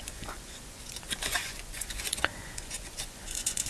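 Small craft scissors fussy-cutting a paper image, making faint, irregular snips.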